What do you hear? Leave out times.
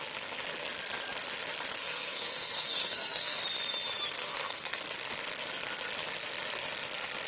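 Ground fountain firework spraying sparks with a steady, dense hissing crackle.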